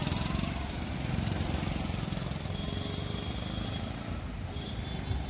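Auto-rickshaw's small single-cylinder engine chugging close by, with general road traffic behind it.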